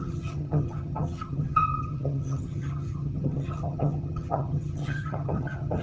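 Dry-erase marker writing on a whiteboard: a run of short scratchy strokes with a few brief squeaks.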